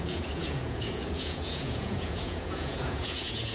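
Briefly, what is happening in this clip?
Nail file scratching across toenails in quick repeated strokes, over a steady low hum.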